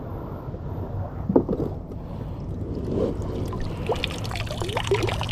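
Water trickling and splashing out of a Proboat Blackjack 42 RC boat's hull as the boat is lifted and tipped on end to drain. It is the little water that got inside during the run.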